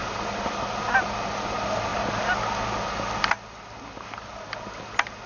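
A flock of geese honking in flight, with overlapping calls. About two-thirds of the way in, the calls cut off at a sharp click and leave a quiet outdoor background, and a single sharp click comes shortly after.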